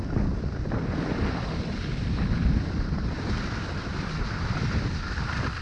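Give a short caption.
Wind buffeting a GoPro's microphone while snowboarding downhill, a low rumble, under the hiss of the snowboard sliding over packed snow.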